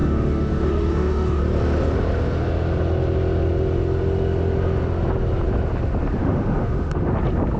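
Single-cylinder engine of a TVS Jupiter 125 scooter running at a steady pace while being ridden, with wind noise on the microphone.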